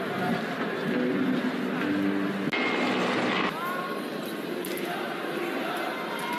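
Indoor arena crowd noise with faint chatter during a break in a volleyball match. Near the middle, a louder noisy burst of about a second starts and stops abruptly, and a little later comes a single sharp knock, like a volleyball bounced on the court floor before a serve.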